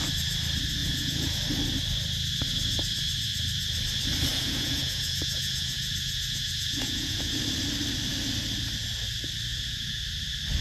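Steady insect chorus, several high buzzing tones held without a break. Faint rustling and a few small clicks come from branches being handled in the bush.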